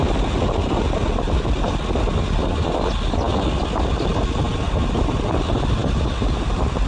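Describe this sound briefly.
A vehicle driving along a paved country road.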